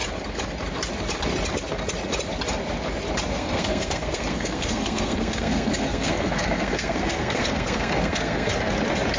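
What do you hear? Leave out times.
Antique hit-and-miss gas engine running with a quick, steady mechanical beat.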